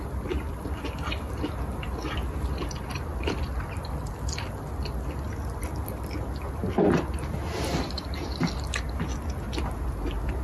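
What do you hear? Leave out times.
Close, quiet chewing and wet mouth clicks of someone eating rice and beef in peanut sauce by hand.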